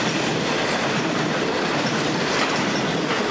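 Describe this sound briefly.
Loaded grain hopper wagons of a long freight train rolling past: the steady, unbroken noise of steel wheels running on the rails.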